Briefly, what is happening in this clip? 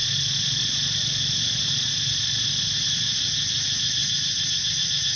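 Loud, steady chorus of insects shrilling without a break, with a faint low hum underneath.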